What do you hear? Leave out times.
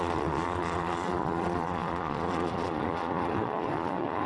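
A USAF F-35A Lightning II's Pratt & Whitney F135 afterburning turbofan in a flying display: loud, steady jet noise with a crackle running through it.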